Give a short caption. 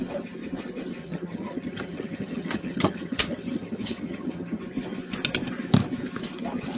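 Scattered light clicks and taps at uneven intervals, from hands preparing garlic on a wooden chopping board, over a faint steady background hiss.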